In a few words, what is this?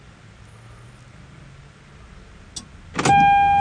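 car warning chime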